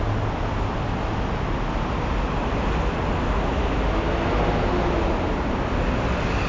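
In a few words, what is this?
car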